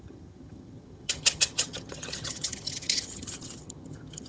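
Crisp fried onion flakes being handled and sprinkled over a bowl of ramen noodles: a quick run of sharp clicks about a second in, then a light, dry crackling patter for a couple of seconds.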